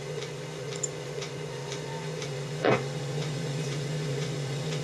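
Lead-in of a digitized 8mm film soundtrack playing back: faint regular ticking, a few clicks a second, over a low hum, with one sharp pop about three seconds in.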